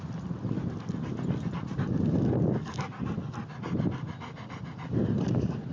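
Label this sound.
dog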